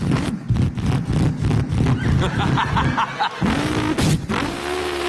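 A man's voice imitating a car engine revving: repeated quick rises and falls in pitch, then a long rising rev that levels off and is held steady near the end.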